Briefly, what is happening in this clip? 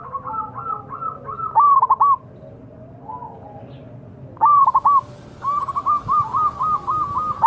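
Zebra dove cooing: repeated phrases of quick rolling notes, some in long runs and some as short, louder separate calls.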